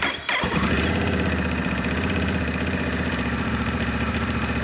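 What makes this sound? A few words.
motorcycle engine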